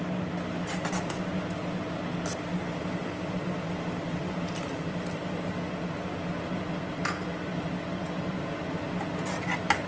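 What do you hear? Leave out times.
A steady low mechanical hum, with a few light metallic clinks of a ladle against a steel cooking pot as a curry is stirred.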